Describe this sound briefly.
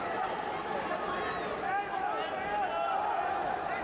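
Spectators and corner coaches in an arena shouting and calling out over one another, a steady din of many voices during a full-contact karate bout.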